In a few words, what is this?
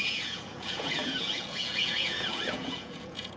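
fishing reel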